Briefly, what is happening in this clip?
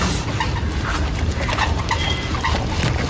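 Wet, squishy patter of hands massaging shampoo lather into a small dog's soaked long coat, with scattered short chirps.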